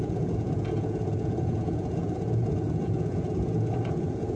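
Outboard motor idling steadily, a constant low rumble.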